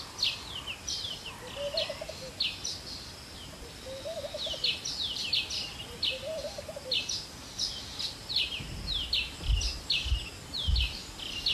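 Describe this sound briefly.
Birds calling faintly: a steady stream of quick, high, downward chirps.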